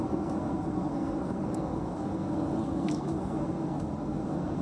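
Steady cabin noise of a Boeing airliner in cruise flight: engine and airflow noise heard by the window over the wing, an even drone with a strong low hum. A couple of faint clicks sit on top.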